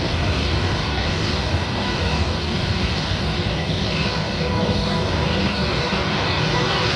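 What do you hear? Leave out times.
Airbus A320-232's IAE V2500 turbofan engines at low taxi power as the airliner rolls past: a steady rumble with thin whining tones, growing slightly louder.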